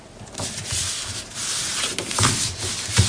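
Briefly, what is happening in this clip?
Hands smoothing a sheet of designer paper down onto a cardstock flap.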